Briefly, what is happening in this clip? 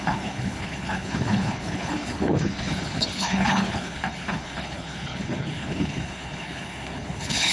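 Hyundai 210 crawler excavator's diesel engine running steadily under load while the bucket digs, with knocks and long rattling stretches of stones and dirt scraping and pouring.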